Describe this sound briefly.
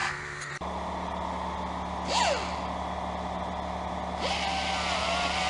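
Small pneumatic right-angle grinder with a sanding disc grinding out a door ding on a steel truck panel, its whine wavering in pitch as it is pressed into the dent. Stretches of hiss come and go over a steady low hum.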